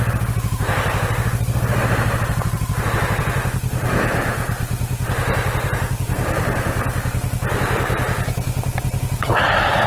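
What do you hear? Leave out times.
Kawasaki Versys 650's parallel-twin engine running steadily at low speed.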